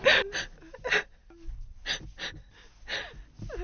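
A person's sharp, gasping breaths, one after another about once a second, in distress.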